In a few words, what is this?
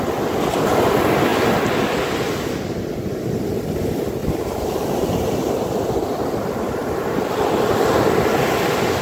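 ocean waves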